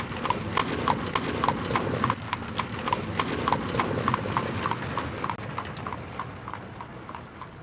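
Horse's hooves clip-clopping at a steady walk, about four beats a second, over a low rumble, fading away near the end.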